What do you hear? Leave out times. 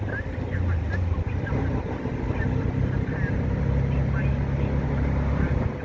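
Small engine of a three-wheeled auto rickshaw running under way, heard from the passenger seat with road and wind noise; its pitch shifts a few times as it slows and picks up speed.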